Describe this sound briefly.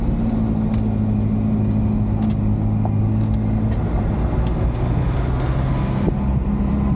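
JAC truck's engine running steadily under way, heard from inside the cab along with road rumble.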